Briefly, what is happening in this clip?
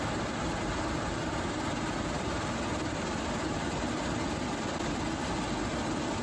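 HVAC squirrel-cage blower running as a shop fan.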